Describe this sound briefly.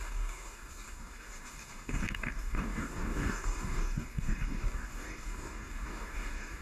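Snowboard sliding and scraping over groomed snow with wind buffeting the microphone.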